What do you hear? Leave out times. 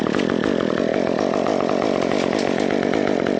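Small top-handle chainsaw.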